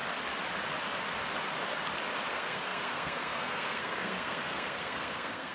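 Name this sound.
creek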